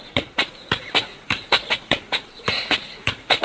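A football being juggled: a quick, fairly even run of sharp thuds, about four a second, as the foot kicks the ball up again and again.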